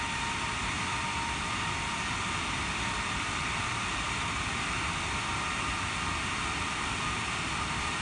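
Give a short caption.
Rolls-Royce Trent 895 turbofan on a Boeing 777 running steadily during a high-power ground engine run: a loud, even jet rush with a fan whine that slowly falls in pitch.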